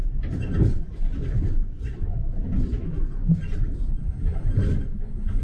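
City bus moving through traffic, heard from inside the cabin: a steady low engine and road rumble with irregular knocks and rattles.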